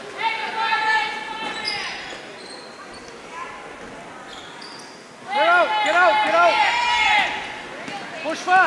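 Live basketball play on a hardwood gym floor: a ball bouncing and sneakers squeaking in quick, high pitched chirps. The squeaking thickens about halfway through. Voices carry in the hall near the end.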